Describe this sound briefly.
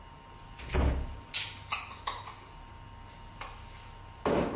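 Kitchen handling sounds.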